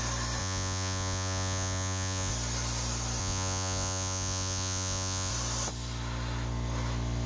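CNC plasma cutter torch cutting through metal plate: a loud steady hiss over a constant electrical hum from the machine. The high part of the hiss cuts off about five and a half seconds in while the hum and a lower hiss continue.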